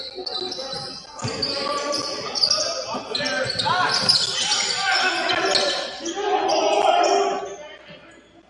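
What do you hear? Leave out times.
A basketball dribbled on a hardwood gym floor, with sneaker squeaks and players and coaches shouting.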